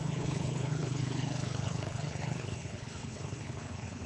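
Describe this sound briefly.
A motor vehicle's engine passing.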